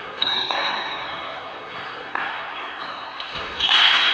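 Table tennis rally: the ball clicking off the rackets and the table, several sharp hits roughly half a second to a second apart, the loudest near the end.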